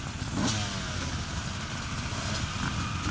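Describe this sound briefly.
Several motocross bike engines running and revving together, a steady low rumble.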